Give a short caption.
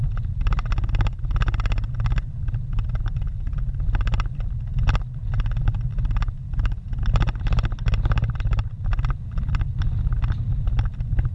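A vehicle driving on a rough dirt road, heard from inside the cabin: a steady low engine and road rumble with frequent short knocks and rattles.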